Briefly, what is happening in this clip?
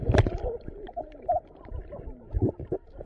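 Muffled underwater water noise around a submerged GoPro in its housing.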